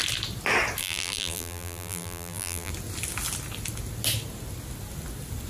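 Plastic piping bag being squeezed and crumpled in the hand to press out the last of the slime. Crackling rustles in the first second and a half, with a sharp click just over half a second in and another a little after four seconds.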